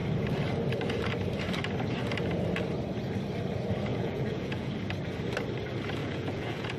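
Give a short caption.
A drain inspection camera's push cable being fed through a drain pipe: irregular sharp clicks and knocks over a steady rushing noise.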